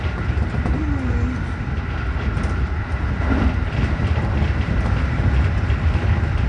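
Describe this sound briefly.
JR Tokai 211 series electric multiple unit running at speed, heard from inside behind the cab: a steady rumble of wheels on the rails with a constant high hum, and scattered clicks from rail joints.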